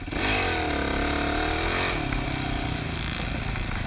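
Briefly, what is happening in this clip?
ATV engine running while being ridden, revving up and down.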